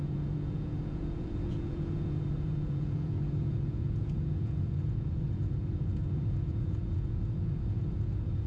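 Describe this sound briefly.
Airbus A319 cabin sound on the ground: a steady jet-engine hum over a low rumble.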